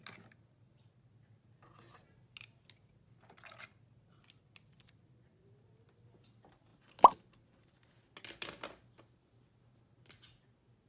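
Objects being handled and set down on a desk, a plastic cup and pens among them: scattered light rubs and taps, one sharp knock a little past halfway, then a short patch of rustling.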